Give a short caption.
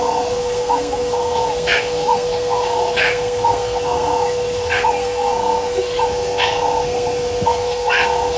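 Frogs calling in a chorus: quick repeated croaks.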